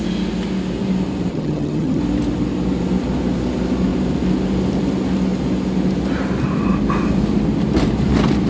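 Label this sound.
car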